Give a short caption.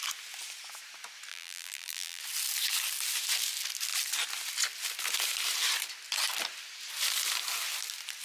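Irregular crinkling and rustling.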